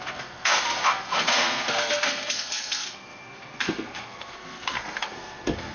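Broken plastic pieces of a smashed portable radio clattering and knocking as they are picked up off a stone floor and handled: a dense clatter through the first three seconds, then a few separate knocks, the last a dull thump.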